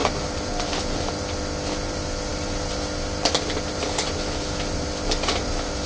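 A pause in speech filled by the low, steady hum and hiss of the broadcast, with a few faint clicks, the clearest about three seconds in.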